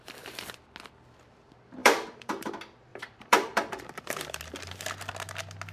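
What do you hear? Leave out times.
Plastic marinade bag crinkling, with knocks and clicks, as it is handled and loaded into a chamber vacuum sealer.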